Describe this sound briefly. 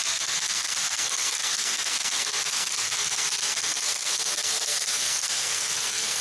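N-scale model electric train running on sectional track.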